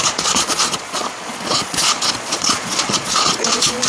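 A mixing utensil stirring and scraping a sticky glue-and-detergent mixture in a container, giving a quick, irregular run of clicks and scrapes.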